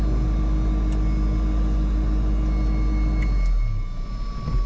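Diamond DA40's piston engine idling steadily, heard from inside the cabin, then shut down about four seconds in; the engine note breaks up as the propeller runs down and the noise falls away near the end.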